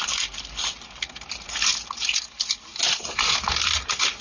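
Paper burger wrapper crinkling and takeout packaging rustling, with irregular crackles and clicks from handling the food, and a brief soft thump just before the end.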